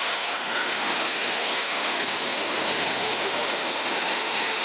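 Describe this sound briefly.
Handheld angle grinder grinding into metal, a continuous harsh high grinding noise.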